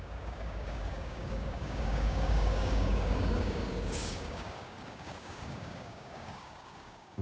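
Train rumbling past, swelling to a peak and then fading, with a short sharp hiss about three and a half seconds in. Low plucked cello notes start abruptly near the end.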